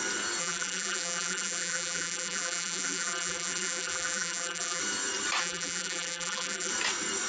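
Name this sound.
stand mixer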